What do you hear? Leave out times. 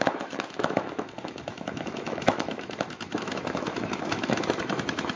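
Several paintball markers firing rapid strings of shots at once, a dense run of overlapping pops with no pause.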